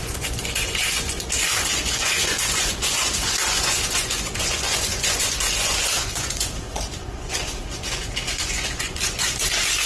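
Small plastic bags of diamond painting drills crinkling as they are handled, with scattered light clicks.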